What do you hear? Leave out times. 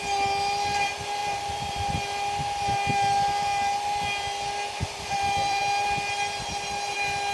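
Electric router running with a steady high whine, its cutter routing a recess out of a chipboard saw table top.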